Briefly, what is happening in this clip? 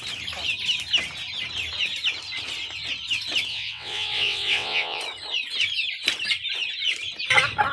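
Flock of kampung chickens clucking and calling continuously, a dense chorus of many short, high calls.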